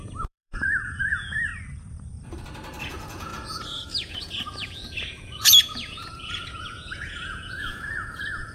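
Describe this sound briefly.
Parrots calling.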